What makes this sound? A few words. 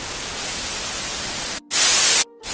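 static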